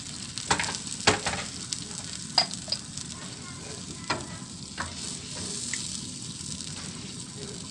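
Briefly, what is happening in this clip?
Sauce of oil, tomato paste and pounded garlic sizzling in a non-stick frying pan, with water just poured in.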